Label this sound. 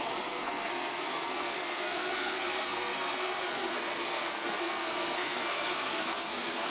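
robot vacuum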